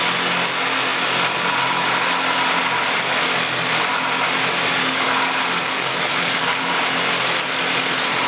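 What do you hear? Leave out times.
Corded Hilti reciprocating saw driving a pink carbide-tipped masonry blade through a hard Poroton clay block.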